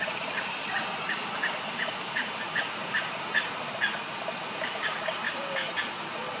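A bird calling in an even series of short, high chirps, about three a second, which stops about a second before the end. A steady high insect drone runs underneath.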